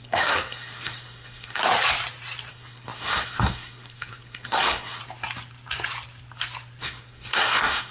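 Dressed watermelon, cucumber and red onion salad being tossed with two salad servers in a wooden bowl: wet, crunchy swishes and soft knocks of the servers against the bowl, about one every second, unevenly spaced.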